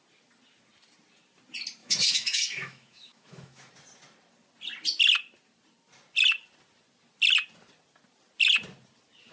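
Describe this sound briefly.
Budgerigar calling: a scratchy burst of chatter.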